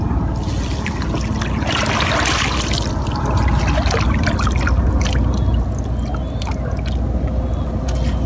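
Water sloshing and trickling in a small glass tank of live fish, with a louder splashy spell about one and a half seconds in and scattered small clicks.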